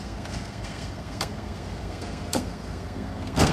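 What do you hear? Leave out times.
Metallic clicks and clunks of an Airbus A320 engine cowl's push-release latches being opened.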